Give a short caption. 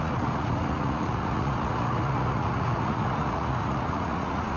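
Ford F800's Cummins 5.9-litre diesel engine running steadily with a low hum, driving the hydraulic hoist as the chipper dump body tilts up.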